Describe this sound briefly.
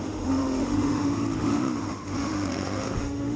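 Enduro motorcycle engine heard from the rider's own bike, revving up and dropping back again and again as it is ridden hard on a stony dirt track.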